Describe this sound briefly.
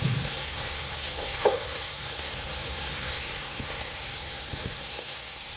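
Slices of pork belly sizzling in cooking oil on a flat griddle plate, a steady hiss.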